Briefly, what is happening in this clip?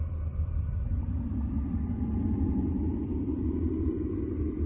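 Deep, rumbling drone presented as the sound of Uranus's moon Miranda.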